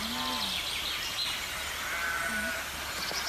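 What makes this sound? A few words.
animal calls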